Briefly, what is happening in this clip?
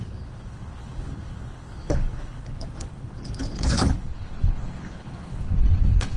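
A few scattered knocks and clatters.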